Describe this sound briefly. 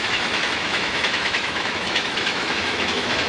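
Cars of a long mixed freight train rolling past, a steady, unbroken noise of wheels running on the rails.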